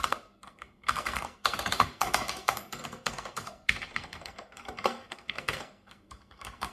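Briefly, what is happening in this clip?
Magnavox VideoWriter keyboard with Alps SKCM Brown tactile switches being typed on.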